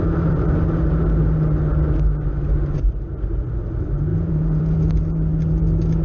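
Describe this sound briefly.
BMW E36 318is four-cylinder engine heard from inside the cabin, running hard at high, fairly steady revs with heavy road and wind rumble.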